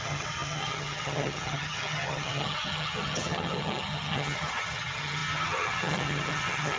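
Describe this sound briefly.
A large vehicle engine running steadily, with people talking over it.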